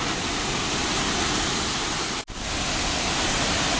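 Steady hiss of typhoon rain and wind, with no distinct events. About two and a half seconds in the sound cuts out for an instant, then comes back a little louder for the rest.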